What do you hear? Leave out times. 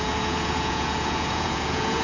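Heavy diesel earthmoving machinery running steadily.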